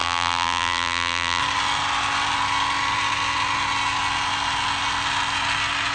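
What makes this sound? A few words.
heat gun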